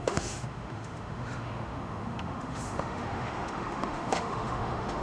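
Tennis ball struck by rackets and bouncing on a hard court during a rally: a few sharp pops, the loudest just after the start and again a little past four seconds in.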